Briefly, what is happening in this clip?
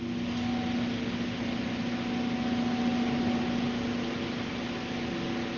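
A steady mechanical hum at a fixed pitch.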